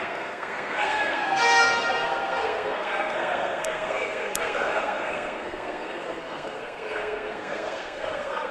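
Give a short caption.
Indoor arena ambience during a five/six-a-side football match: indistinct shouts from players and spectators echoing in the hall.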